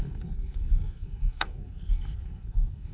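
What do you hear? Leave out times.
Wind rumbling on the microphone.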